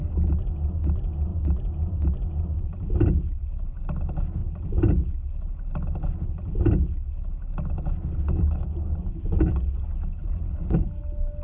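Single racing scull under way: water rushing along the hull and under the fin. Each stroke brings a swell of splash and knocks, about every two seconds, with small sharp clicks between them.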